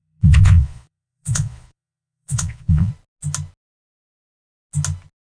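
Computer keyboard and mouse clicks: about seven short bursts of clicking with silence between them.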